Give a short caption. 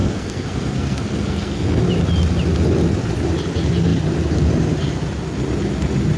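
Wind buffeting a phone's microphone outdoors: a low, uneven rumble that swells and fades throughout.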